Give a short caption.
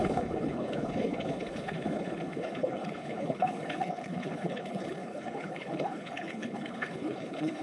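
Underwater ambience picked up by a diving camera.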